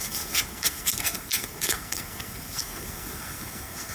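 Oracle cards being shuffled and drawn by hand: faint, short flicks and taps of card stock, scattered over the first three seconds.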